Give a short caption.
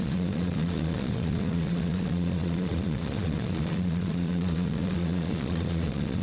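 Cabin noise of an Embraer E190 airliner taxiing: its GE CF34-10E turbofans running at low taxi power as a steady low drone with a faint high whine over a steady rushing noise.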